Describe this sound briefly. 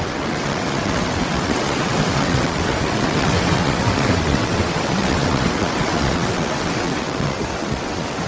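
Steady rushing of ocean surf breaking on the rocks, swelling and easing a little, with some wind.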